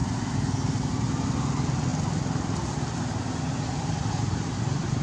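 Steady low engine drone of a motor vehicle running, unbroken through the whole stretch.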